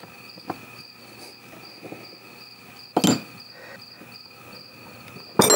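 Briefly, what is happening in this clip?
Small plastic and metal parts of an electric auxiliary coolant pump being handled and fitted together on a workbench: scattered clicks, knocks and clinks, some in quick clusters, over a faint steady high-pitched whine.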